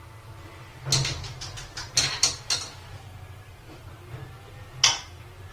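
Wooden cupboard doors held shut by a child lock rattling and knocking as kittens paw and pull at them: a run of clatters lasting about two seconds, then one sharp knock, the loudest, later on.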